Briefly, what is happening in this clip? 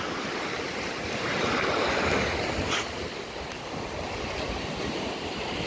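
Sea surf washing onto a sandy beach and around a jetty, rising and falling in slow swells, with wind buffeting the microphone.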